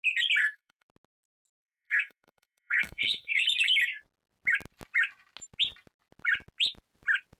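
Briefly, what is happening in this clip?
Birds chirping in quick runs of short, high chirps, broken by brief silent gaps.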